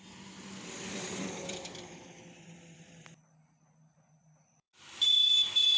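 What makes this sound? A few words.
vehicle horn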